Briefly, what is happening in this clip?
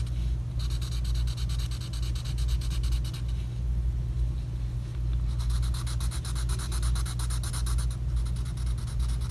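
Black marker shading on paper.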